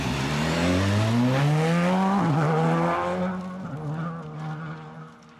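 Škoda Fabia rally car's turbocharged four-cylinder engine accelerating hard: the revs climb for about two seconds to an upshift about two and a half seconds in, then the engine pulls steadily and fades as the car goes away, with tyre noise on loose gravel.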